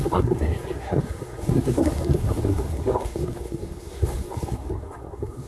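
A man's voice talking indistinctly, with wind buffeting the microphone as a low rumble; the talk thins out in the second half.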